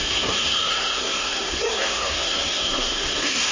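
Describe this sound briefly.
Vacuum cleaner running steadily: an even hiss with a thin steady whine.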